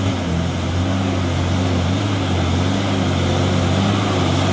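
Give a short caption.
A vehicle engine runs steadily, its pitch rising and falling as it works.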